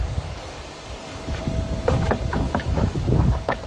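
Handling noise from a Swiss M1911 rifle being picked up and turned on a wooden table. Its wooden stock and metal parts give a run of light clicks and knocks from about halfway in, with one sharp click near the end.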